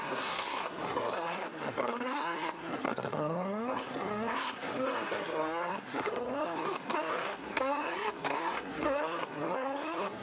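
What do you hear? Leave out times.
A rear-wheel-drive car doing donuts.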